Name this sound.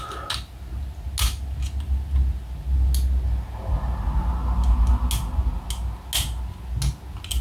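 lock pick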